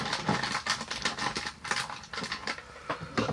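A fast, irregular run of light clicks and taps close to the microphone, thinning out a little past the middle.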